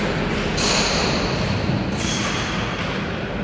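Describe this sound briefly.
Golf club striking balls at a driving range: a few dull knocks.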